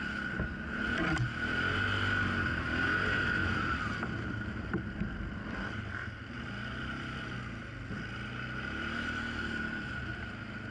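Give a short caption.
ATV engine running under changing throttle while riding, its pitch rising and falling.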